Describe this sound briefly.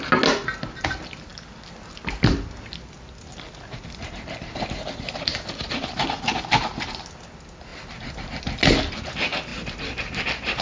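Food-preparation handling: about nine sharp knocks of utensils or items set down on a hard surface at irregular intervals, with soft rustling and rubbing between them.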